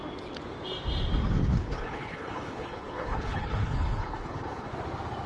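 City street traffic with a vehicle horn tooting briefly about a half and one and a half seconds in, over swells of low rumble.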